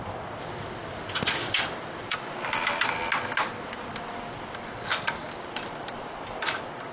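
A string of light, irregular clicks and taps, about eight close together and then three more spaced out, over a faint background hush.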